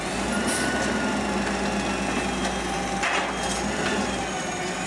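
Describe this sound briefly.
Peterbilt 320 automated side-loader garbage truck working its hydraulic arm to grab, lift and empty wheeled trash carts, in several cycles. The engine revs up to drive the hydraulics, with a whine that bends up and down, and plastic carts bang and clatter as they are shaken into the hopper and set back down.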